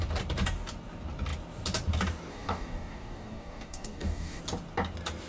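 Computer keyboard being typed on in short, irregular runs of key clicks, over a low steady hum.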